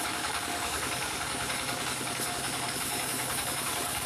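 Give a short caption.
Stationary single-cylinder diesel engine running steadily and driving a circular saw that rips waru wood boards.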